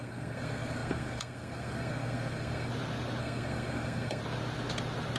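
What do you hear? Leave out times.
Several sharp clicks from the control knob of a 1964 GE tube clock radio being turned to switch the set on, over a steady low hum.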